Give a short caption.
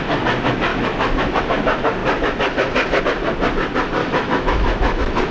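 Steam locomotives 3016 and 3642 working a train up the grade, heard from a carriage: a fast, even beat of exhaust over wheel and running noise.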